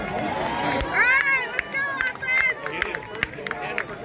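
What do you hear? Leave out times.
Spectator crowd chatter: many overlapping voices talking and calling out, with no single voice standing out.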